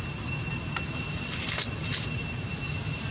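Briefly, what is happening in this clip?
Outdoor ambience: a steady low rumble under a thin, steady high-pitched whine, with a few short crackles of dry leaves as the macaques move over the ground.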